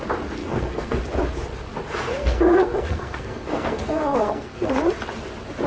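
Nine-day-old Irish Setter puppies squeaking and whimpering while they nurse: several short, wavering cries, the loudest about two and a half seconds in.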